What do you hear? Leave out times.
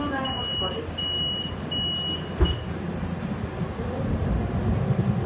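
Interior of a Solaris Urbino 15 city bus pulling away and driving on.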